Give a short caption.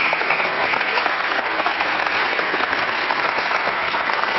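Audience applauding steadily.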